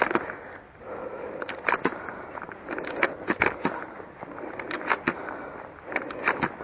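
Handling noise from a firearm and the shooter's gear: irregular sharp clicks and knocks with clothing rustle between them.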